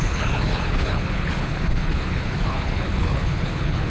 Linhai 2nd Rd., Gushan Dist. - walking on the Road
walking on the Road, Traffic Sound, Various shops voices
Sony PCM D50+ Soundman OKM II
Kaohsiung City, Taiwan, 21 May 2014